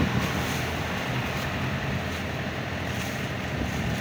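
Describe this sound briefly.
Crawler combine harvester's diesel engine running steadily.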